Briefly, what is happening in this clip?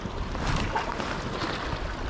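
Sea water washing against the rocks, with wind buffeting the microphone: a steady rushing noise broken by a few sharp clicks.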